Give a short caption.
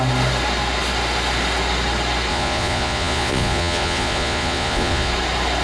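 A pause in a live sung performance.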